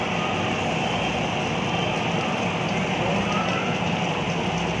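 Butter and chopped onions sizzling steadily on a hot flat steel griddle.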